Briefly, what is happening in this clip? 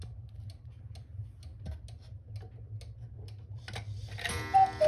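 Swiss Lötscher cuckoo clock ticking steadily.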